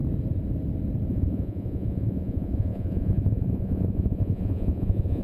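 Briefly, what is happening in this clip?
Wind rushing over the microphone of a camera on a moving motorcycle, mixed with the bike's engine running at a steady cruise: a constant low rumble with no gear changes or revving.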